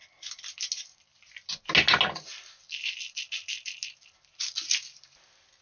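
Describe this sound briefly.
Small hard objects handled on a workbench.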